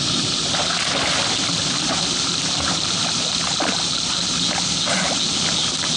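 Water splashing and trickling lightly as a vizsla swims through a duckweed-covered pond, with a few sharper splashes, the strongest about a second in. A steady high hiss runs underneath.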